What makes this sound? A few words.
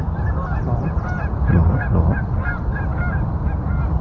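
bird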